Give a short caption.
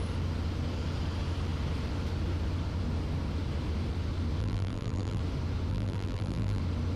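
Volvo B7TL double-decker bus's six-cylinder diesel engine running under way, a steady low drone heard from the upper deck.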